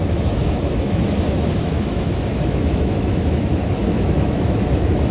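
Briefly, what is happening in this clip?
Steady low wind rumble buffeting the microphone, over the wash of ocean surf against the rocks.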